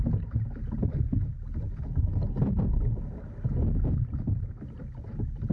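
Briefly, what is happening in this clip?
Edon TS515 single scull being rowed: water rushing along the hull and oars, with low wind rumble on the boat-mounted microphone.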